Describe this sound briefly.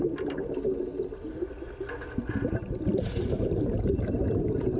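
A chainsaw cutting yellowfin tuna, its motor pitch dipping and rising as it bites.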